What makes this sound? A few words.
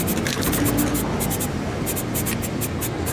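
spray can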